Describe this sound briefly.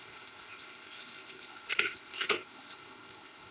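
Aloo tikkis (potato patties) shallow-frying in hot oil in a kadhai: a steady sizzling hiss with scattered crackles and a few sharper pops as the patties are laid in one by one.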